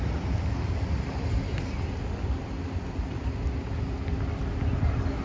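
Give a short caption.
Street traffic noise at a road crossing, with wind buffeting the microphone in a low, uneven rumble.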